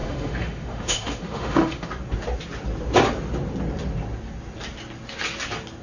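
Handling noises: a few separate clicks and knocks, then a small cluster of crinkly clicks near the end as a clear plastic sleeve is pulled over an ultrasound probe.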